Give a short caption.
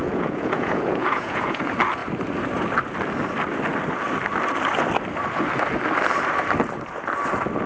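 Wind buffeting the microphone of a rider's camera on a mountain bike, over the crunch and rattle of tyres on a gravel trail, with many small clicks and knocks as the bike rides over bumps. A thin steady whine runs through most of it.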